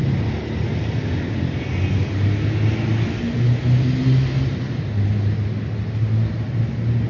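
Low, steady rumble of road traffic, with a motor vehicle passing that swells and fades around the middle.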